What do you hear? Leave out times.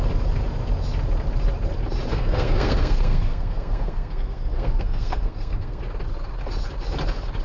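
Truck's engine and road noise heard from inside the cab while it runs down a long descent.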